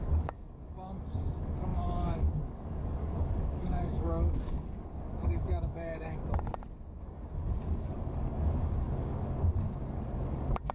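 Steady low road and engine rumble inside a vehicle cruising at highway speed, with snatches of a voice now and then.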